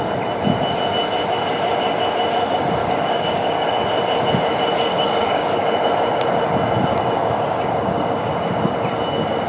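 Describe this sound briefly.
A Class 66 diesel locomotive hauling a Class 803 unit slowly round a tight curve.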